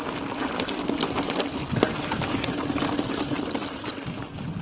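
Mountain bike being ridden over a rough track: frequent rattles and knocks from the bike over the bumps, over a steady hum.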